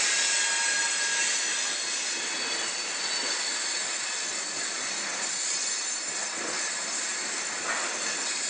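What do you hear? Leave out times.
Loaded coal hopper cars rolling past, their steel wheels screeching against the rails: high-pitched squeals that come and go over a steady loud hiss of the passing train. The screech is loud enough to hurt the ears.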